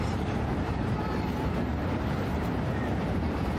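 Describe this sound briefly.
A steady rushing noise.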